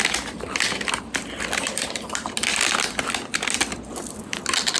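Soft, irregular crinkling and crackling of food wrapping being handled close to the microphone.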